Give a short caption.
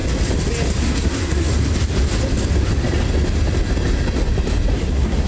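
A mixed freight train's cars (boxcars, tank cars and covered hoppers) rolling past close by. The steel wheels make a loud, steady rumble on the rails.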